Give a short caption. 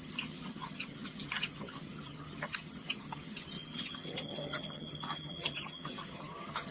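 Chorus of night insects chirping in a steady, fast pulsing trill, with scattered small clicks and taps of hands and utensils on plastic plates.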